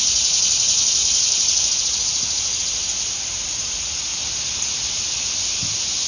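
Insects calling in a steady chorus, an even high buzz that eases slightly about halfway through.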